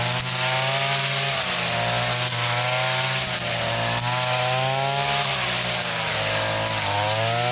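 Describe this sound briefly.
Petrol brush cutter running hard with a chain trimmer head thrashing into woody lantana. The engine note sags and climbs back several times as the heavy chain head bites into the stems.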